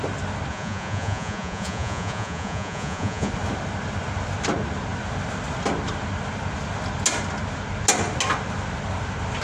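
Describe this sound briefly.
Steady low rumble with scattered sharp clicks and light knocks.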